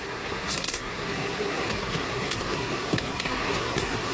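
A few sharp clicks and snaps, spread a second or so apart, of cutters working at a thick plastic zip tie on the packing, over a steady background hum.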